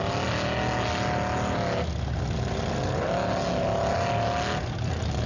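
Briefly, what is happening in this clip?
Mega mud buggy's engine revving hard through deep mud, its pitch rising and falling again and again as the throttle is worked.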